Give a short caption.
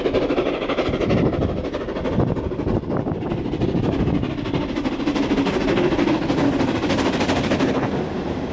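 Steam locomotive No. 461 approaching with a passenger train, its exhaust beating rapidly and growing steadily louder.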